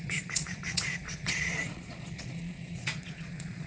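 Small taps and scratches of a craft knife tip on paper as a sticker is lifted from a planner page, with a brief scrape about one and a half seconds in, over a faint steady hum.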